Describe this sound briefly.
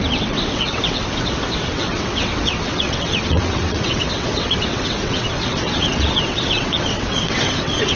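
Ducklings peeping faintly.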